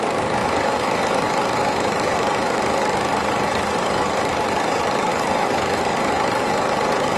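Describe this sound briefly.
Home-movie film projector running steadily: an even mechanical motor and film-transport sound that holds the same throughout.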